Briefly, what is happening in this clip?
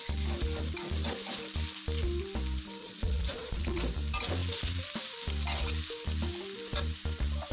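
Stir-frying in a wok: vegetables and sliced sausage sizzling steadily in hot oil, while a metal spatula scrapes and clicks against the pan over and over as the food is tossed.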